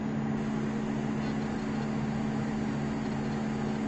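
A steady low hum with an even hiss behind it, unchanging throughout.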